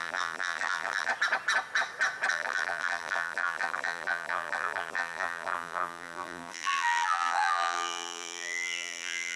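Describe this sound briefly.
Buff-necked ibises calling.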